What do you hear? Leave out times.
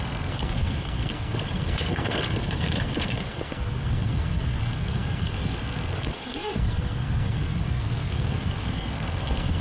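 Road and wind noise heard from a moving vehicle, a dense low rumble in several spliced stretches.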